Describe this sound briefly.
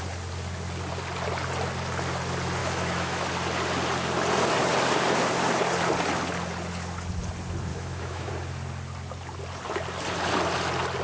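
Small waves washing in over a pebble and stone beach.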